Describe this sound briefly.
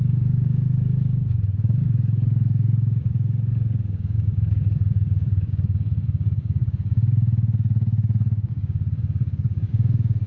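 Engine of the vehicle being ridden in, a steady low drone heard from inside the cab, dipping briefly a few times.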